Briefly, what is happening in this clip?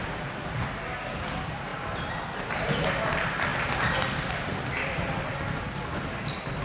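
Basketball game sounds in a large, echoing indoor gym: players and spectators calling out, and a basketball bouncing on the hardwood court.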